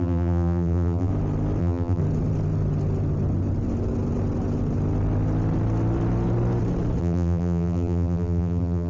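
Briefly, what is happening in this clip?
Yamaha MT-07's parallel-twin engine under way: it revs up and drops back again and again as the rider accelerates through the gears and rolls off.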